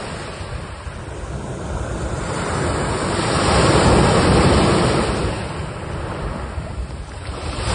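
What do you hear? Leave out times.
Small waves breaking on a sandy shore and washing up the sand.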